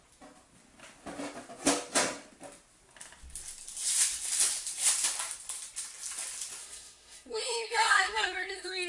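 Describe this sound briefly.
Hockey card packs being torn open and their wrappers crinkled, in several short bursts, with clicks and taps of cards being handled.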